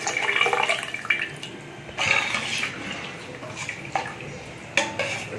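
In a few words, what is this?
pouring water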